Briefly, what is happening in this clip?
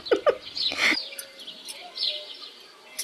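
Small birds chirping outdoors.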